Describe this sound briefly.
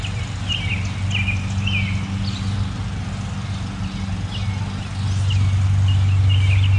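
Small birds chirping over and over over a steady low motor-like hum.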